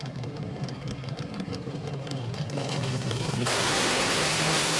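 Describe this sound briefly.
Top alcohol dragster's methanol-burning engine idling steadily.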